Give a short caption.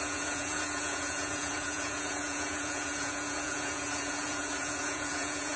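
Vertical bandsaw with a diamond blade cutting ceramic wet under flood coolant: a steady hum with a constant hiss, unchanging throughout.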